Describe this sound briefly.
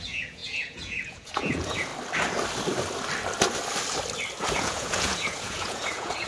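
Water splashing and sharp knocks as a cast net holding a large fish is hauled into a wooden boat, with birds chirping in short repeated calls.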